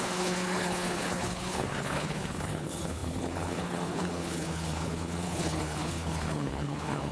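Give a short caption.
Motors and propellers of a small radio-controlled aircraft heard from its onboard camera: a steady buzzing whine whose pitch rises and falls as the throttle changes.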